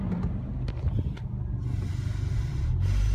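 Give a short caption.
A car engine idling steadily, a low hum heard from inside the car's cabin.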